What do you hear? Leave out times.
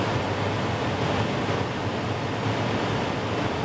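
Rimac Nevera electric hypercar at full throttle near 400 km/h, heard inside the cabin: a steady, loud roar of wind and tyres.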